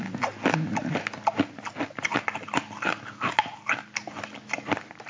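A man huffing and blowing air through pursed lips, with rapid, irregular puffs, lip smacks and sucked-in breaths, as he reacts to the sting of extreme sour candy on his tongue.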